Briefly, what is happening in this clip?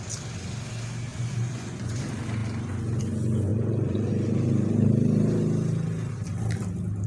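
A motor vehicle passing by.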